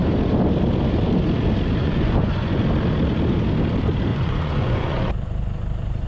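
Safari jeep driving on a sandy track: engine running with a loud rushing noise of the tyres in sand. About five and a half seconds in it cuts abruptly to a quieter, steady engine rumble.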